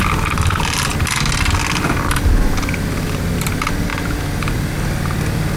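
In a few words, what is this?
keyboard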